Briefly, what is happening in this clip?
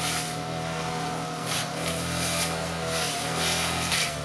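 A 42cc backpack brush cutter runs at high revs while its blade cuts thick grass and undergrowth. The engine's pitch dips and recovers as the blade bites, with repeated short swishes of cutting.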